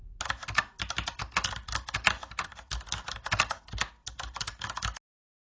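Rapid, irregular key clicks of typing on a keyboard, stopping abruptly about five seconds in.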